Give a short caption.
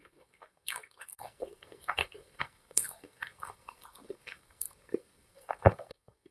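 Close-miked biting and chewing of a flaky egg tart.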